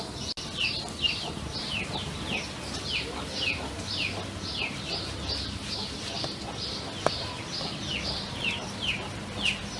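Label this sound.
bird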